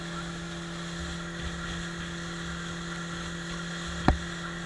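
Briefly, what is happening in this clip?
Outboard motor running at a steady, unchanging speed, a constant hum.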